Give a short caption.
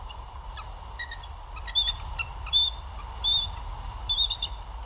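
Bald eagles calling with sharp, high-pitched chirps.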